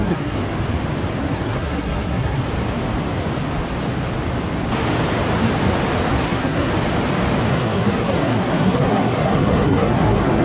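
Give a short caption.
Fast-flowing river water rushing in a steady, loud wash of noise.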